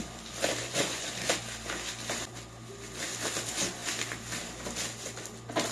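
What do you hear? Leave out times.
Plastic film and bubble wrap crinkling and crackling as they are cut with scissors and pulled off a boxed office chair, in irregular crackles throughout.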